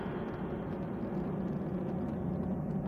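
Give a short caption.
Proton-M rocket climbing after liftoff, its engines giving a steady rumble. A voice comes through at intervals over the noise.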